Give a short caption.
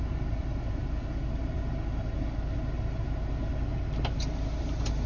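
Hyundai Terracan's engine idling steadily in neutral, heard from inside the cabin.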